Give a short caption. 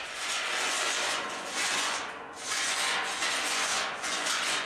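Welded square steel-tube camper frame being dragged and tipped over on dirt, its metal tubing scraping and rattling against the ground.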